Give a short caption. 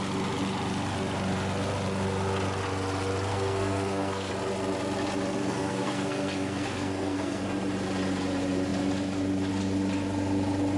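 Honda HR194 push lawn mower's engine running steadily while the mower cuts grass.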